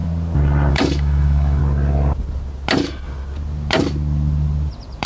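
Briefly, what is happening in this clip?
Air rifle pellets striking a steel Coke-bottle-shaped target.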